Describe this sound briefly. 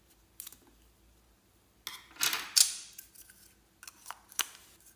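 Small scissors snipping at plastic lip-balm tubes, among scattered clicks and taps of plastic being handled.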